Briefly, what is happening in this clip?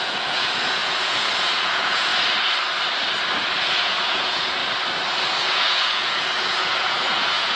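Airbus A330-243 MRTT tanker's Rolls-Royce Trent 772B turbofans running at taxi power as the aircraft rolls slowly along the taxiway: a steady, even jet noise.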